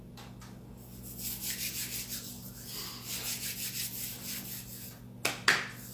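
Hands rubbed rapidly together, palm against palm, for several seconds, then two quick sharp claps near the end.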